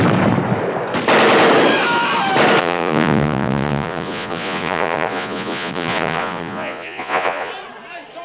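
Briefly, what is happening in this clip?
Film battle soundtrack: continuous gunfire with bursts of machine-gun fire, mixed with men shouting.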